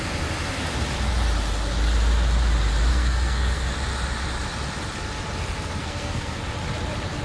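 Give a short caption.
Diesel engine of a tracked hydraulic excavator working at a building demolition.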